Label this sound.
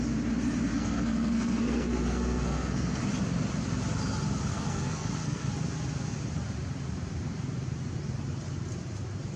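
vehicle engine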